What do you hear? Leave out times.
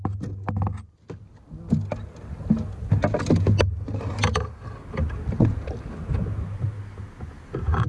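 Handling noise in a canoe while a hooked smallmouth bass is reeled in and landed: repeated low rumbling thumps against the hull, with scattered sharp knocks and clicks from the rod, reel and gear.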